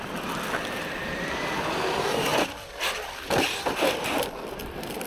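Traxxas Maxx V2 RC monster truck driving on gravel: a steady rush of tyres over loose stones with a faint rising motor whine, then several sharp crunches or knocks in the second half.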